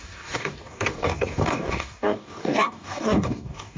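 A quick, irregular run of knocks and clunks from parts being handled around a pickup's radiator and fan shroud, about a dozen short strokes over four seconds.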